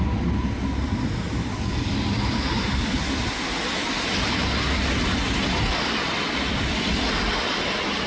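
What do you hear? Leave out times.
City street traffic noise.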